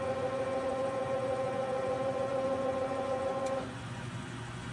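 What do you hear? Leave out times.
Blanchard 18-36 vertical spindle rotary surface grinder running with no load, its wheel spinning and table turning, giving a steady multi-tone whine.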